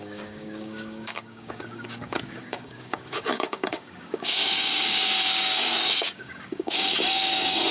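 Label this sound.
drill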